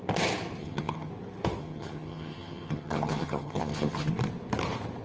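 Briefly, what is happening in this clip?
Clear plastic container of dates and its packaging being handled: scattered clicks, taps and rustles.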